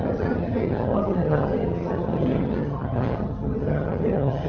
Happy customers in a busy cafe at lunchtime.
Worcestershire, England, United Kingdom, September 2022